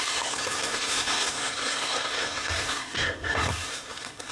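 Bubble wrap crinkling and crackling as it is handled and pulled off a packed pot, with a couple of louder knocks about three seconds in.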